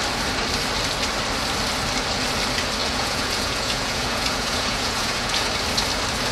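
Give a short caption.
Steady rain: an even hiss with faint drop ticks scattered through it.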